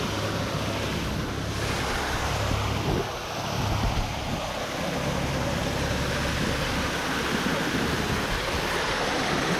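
Steady rush and splash of an artificial rock waterfall pouring into a lazy river pool, with water lapping close by, dipping briefly about three seconds in.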